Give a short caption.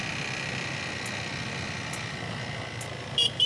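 Yamaha FZ-S single-cylinder motorcycle engine running steadily on a climb, with wind rushing over the rider's camera.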